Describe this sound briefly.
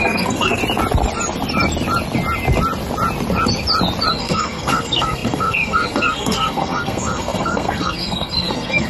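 Birds chirping in the background over a steady low hiss.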